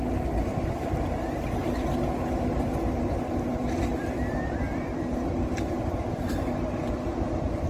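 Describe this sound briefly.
Steady low hum of a passing Stena Line ferry's engines, over wind rumbling on the microphone, with a few faint high chirps.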